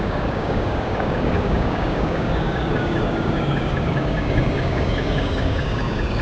Rijeka, Croatia, Night Of Museums - Night of Museums - Sound Walk 2
Night Of Museums 2017 Rijeka